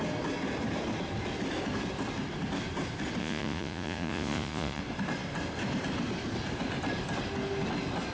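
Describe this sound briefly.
Russian Railways passenger coaches of an express train rolling past at close range, the wheels clicking over the track.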